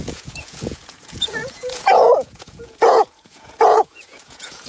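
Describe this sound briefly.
Hunting hound barking at a hole in a rock pile where a bobcat has gone to ground, a sign that it has the cat located.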